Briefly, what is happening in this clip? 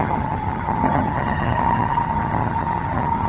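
Tsukuba Express electric train heard from the front car, gathering speed.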